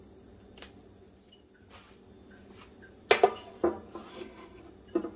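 Aluminium baking pan knocking against another pan as it is set over the dough as a cover: a few light taps, then a pair of sharp metal clanks with a short ring about three seconds in, and more knocks just after and near the end.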